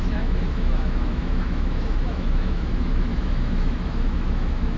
Zhudong Station, 新竹縣竹東鎮 - The train arrives
At the station platform, The train arrives